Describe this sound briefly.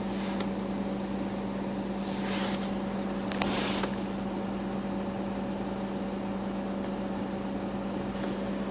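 Steady mechanical hum inside a car.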